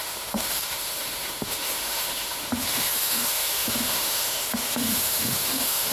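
Chicken and chopped tomatoes sizzling in hot oil in a metal pot while a spoon stirs them, knocking and scraping against the pot several times. The sizzle grows louder about two and a half seconds in.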